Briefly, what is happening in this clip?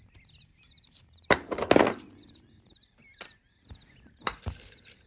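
Watercolour half pans being picked up and set down on a tabletop: a few light knocks and clicks.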